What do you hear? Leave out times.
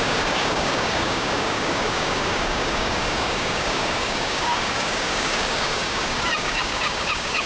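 Wind and lapping seawater at a harbour breakwater.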